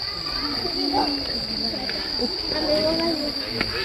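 A steady, unbroken high-pitched trill of night insects, with a crowd's voices murmuring underneath.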